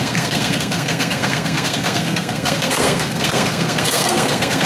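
A door latch clicks open about two and a half seconds in, followed by a few softer knocks as the door swings open, over steady room hum.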